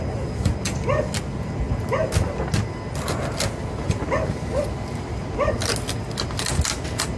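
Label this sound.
dog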